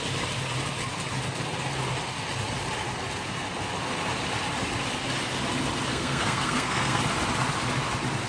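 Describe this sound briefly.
Hornby Dublo three-rail OO-gauge model train running.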